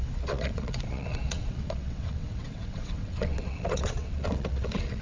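Scattered light clicks and rattles of plastic and metal as a battery is handled and fitted into a radio transmitter's battery compartment, over a low steady hum.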